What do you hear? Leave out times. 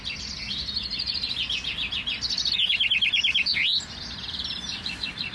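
Several male chaffinches singing their short songs, a fast run of notes ending in a downward flourish, as in a finch-singing contest.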